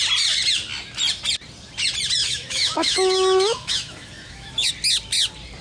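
Indian ringneck parakeets squawking and chattering: quick, sharp, high calls crowd the first second and a half and come back in short bursts later. About three seconds in there is one short, held, voice-like call.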